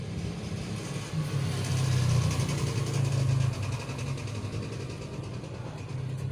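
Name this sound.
vehicle engine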